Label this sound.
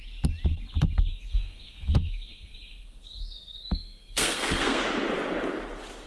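gunshot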